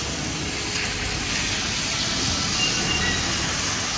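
Busy city street ambience: a steady low rumble of passing traffic, with a couple of faint, brief high tones about halfway through.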